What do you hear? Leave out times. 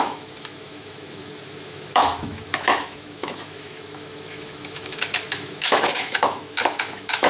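Crisp cuts and snaps of fennel stalks being trimmed off the bulb with a kitchen knife, in a string of sharp clicks and knocks as pieces drop into a plastic bowl.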